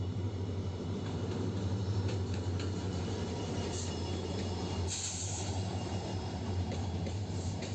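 Indian Railways passenger train pulling into the platform close by: the locomotive and coaches roll past with a steady low rumble and wheel noise. A short sharp hiss comes about five seconds in.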